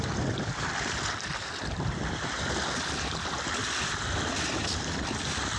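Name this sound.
wind and waves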